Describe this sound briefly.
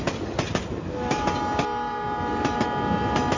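Toy train running on plastic track with continuous irregular clicking and clatter.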